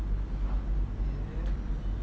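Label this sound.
breathing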